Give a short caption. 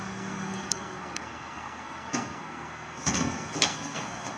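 Geesink Norba rear-loader bin lorry's diesel engine running with a steady hum down the street.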